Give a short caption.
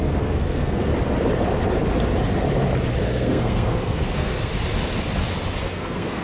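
Bass boat running fast across open water: heavy wind buffeting on the microphone over the steady run of the outboard and the hull slapping through the water.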